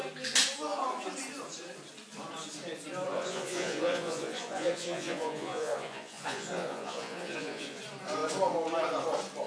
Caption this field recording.
Lots of laughter - people are happy because the sun came out first time this winter.